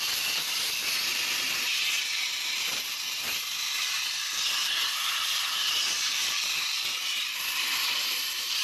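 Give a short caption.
Compressed-air blow gun hissing steadily as it blasts rusty water and grime off an engine block deck with the cylinder head removed.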